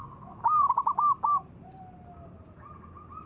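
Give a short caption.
Zebra doves (perkutut) cooing.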